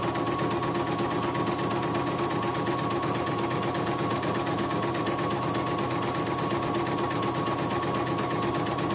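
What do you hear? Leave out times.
CNY computerised embroidery machine stitching a design, its needle mechanism running at a steady rapid rhythm. It runs smoothly, its rough, grinding rotation repaired.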